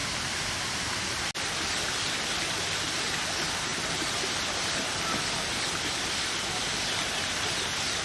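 Steady rushing of falling water, with a brief drop-out about one and a half seconds in.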